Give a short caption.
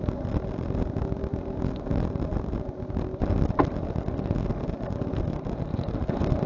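Wind buffeting and rattle from a bicycle ride, picked up by a cheap handlebar-mounted action camera that wobbles in its mount.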